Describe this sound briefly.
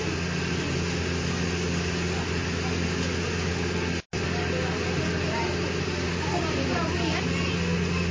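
A steady, low-pitched machine hum that holds at one level throughout, with faint voices talking in the background.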